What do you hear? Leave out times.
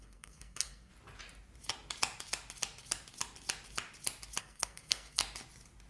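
A deck of tarot cards shuffled in the hands.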